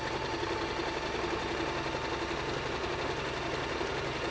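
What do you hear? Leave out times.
Singer Tradition sewing machine running steadily, sewing a narrow zigzag stitch.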